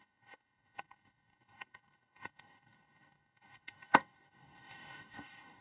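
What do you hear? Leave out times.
Carving knife taking short slicing cuts in a basswood block: a string of brief, separate cuts.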